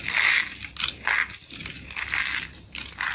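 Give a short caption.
Dry soap curls crushed and crumbled between the fingers.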